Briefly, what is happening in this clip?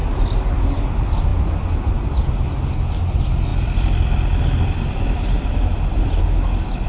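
Low steady rumble of trams running on street track and city traffic, with birds chirping.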